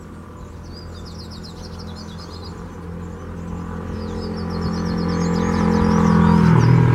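Male hooded siskin singing: two phrases of fast, high twittering trills, the second longer. Under it a low engine hum grows steadily louder and is the loudest sound near the end.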